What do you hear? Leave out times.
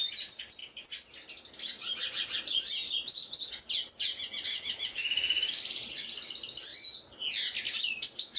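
A caged yellow-rumped cacique sings.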